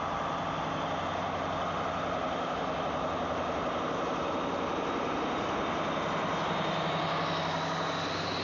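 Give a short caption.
DB class 218 diesel-hydraulic locomotive working hard as it hauls a heavy car-transport train on its own.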